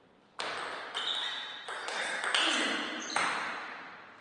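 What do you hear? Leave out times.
Table tennis ball clicking off the rackets and the table in quick exchanges.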